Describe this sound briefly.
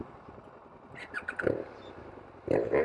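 Suzuki DR-Z400 single-cylinder engine running as the bike is ridden over a loose cinder track, revving up and falling back several times, with a few sharp knocks and clatter from the ride.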